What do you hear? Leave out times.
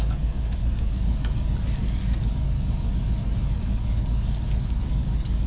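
A steady low rumble throughout, with a few sharp clicks from a screwdriver working screws out of a plastic dash bezel.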